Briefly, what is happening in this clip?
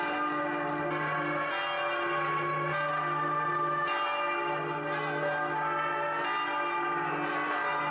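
Several church bells in the basilica's bell tower ringing together in a full peal.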